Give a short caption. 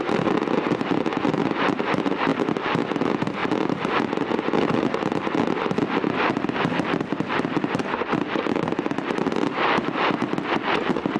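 An aerial fireworks display firing as a dense, continuous barrage: many shell bursts on top of each other, with a constant crackle.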